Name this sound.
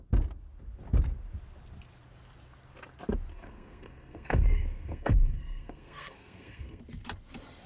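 car door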